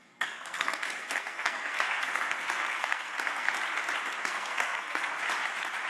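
An audience of spectators breaks into applause, many hands clapping, starting suddenly about half a second in and continuing at full strength.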